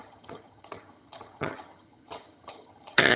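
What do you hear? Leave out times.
Small clicks and taps of a screwdriver turning screws out of an ebike display's plastic mounting bracket, with three louder knocks among them.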